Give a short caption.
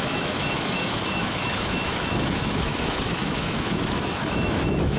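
Kaohsiung light-rail tram (CAF Urbos 3 low-floor LRV) pulling away from the station and rolling off along the track, under a steady hiss of street ambience.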